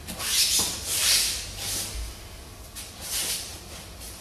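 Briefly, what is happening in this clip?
Short hissing bursts of forceful breath, of the kind used in Hangetsu kata, mixed with the swish of karate uniforms as two karateka move through techniques, with two soft thumps of feet on the mat.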